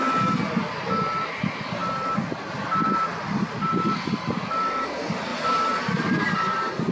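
A wheel loader's reversing alarm beeps a single steady tone about every three-quarters of a second as the loader backs up, over heavy diesel engines running.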